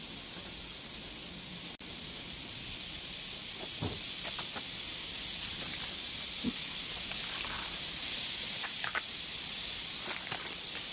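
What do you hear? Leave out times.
Steady hiss of steam escaping from a flameless heating-pack cooker as the water-activated heating element reacts and boils the water under the lid.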